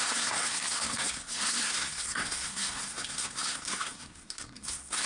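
Thin plastic bags crinkling and rustling as hands rummage through them and lift one out, easing off briefly before a short louder crinkle near the end.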